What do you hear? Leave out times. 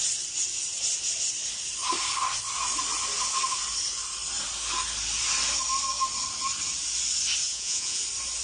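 Compressed-air spray gun hissing steadily as it blasts the fuel pump assembly clean.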